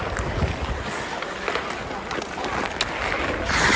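Ice hockey skates scraping and gliding on outdoor ice, with sharp clicks of sticks hitting the puck or the ice. Near the end there is a louder hissing scrape as skate blades cut the ice close by.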